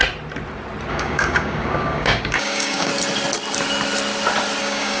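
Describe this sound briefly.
Scattered clicks and light knocks of hands fitting wires, connectors and bolts in an induction cooker's plastic casing, over a steady low background hum.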